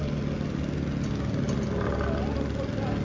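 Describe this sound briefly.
City street ambience: a steady low engine rumble from traffic and machinery.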